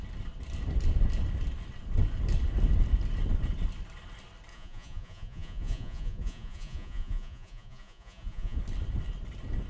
outskirts of Camacha - revolving chimney
clatter of a revolving chimney on a roof of a concrete building
Camacha, Portugal, May 2015